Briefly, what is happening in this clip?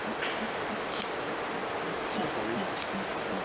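Steady, high-pitched insect drone.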